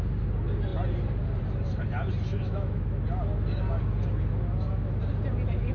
Dänemark - Ferry to Oslo, sun deck conversation
On the ferry from Kiel to Oslo. On the sundeck in the early evening. The constant deep drone sound of the ship motor and a conversation of a group of german men on a a table nearby.
international sound scapes - topographic field recordings and social ambiences
13 July 2012, 18:00